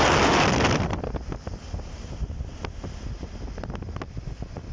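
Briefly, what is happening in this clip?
Road rumble inside a moving car.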